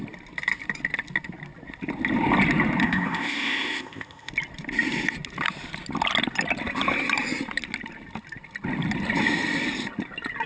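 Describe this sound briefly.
Diver breathing underwater through a regulator.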